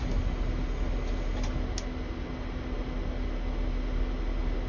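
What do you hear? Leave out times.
Electric train at a station platform with a steady hum.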